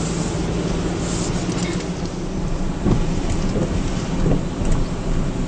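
Car cabin noise while driving on a flooded, wet street: a steady engine and road hum with water hissing under the tyres, and two brief knocks in the second half.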